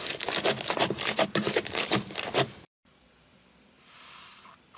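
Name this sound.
crushing foam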